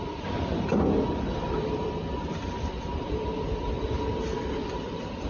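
One loud metal clank about half a second in, with a short ring, as a heavy steel machine cover hung from a chain hoist knocks against the steel frame while it is being fitted. Under it runs a steady factory machinery hum with a faint constant whine.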